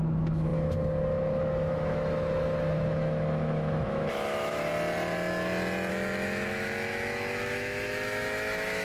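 Mitsubishi Lancer Evolution X's turbocharged four-cylinder engine heard from inside the cabin. It holds steady revs for about five seconds, then goes to full throttle and accelerates hard, its pitch climbing steadily.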